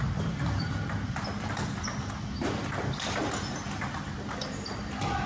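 Table tennis rally: the ball clicking sharply off rubber paddles and bouncing on the table, a string of hits at uneven intervals.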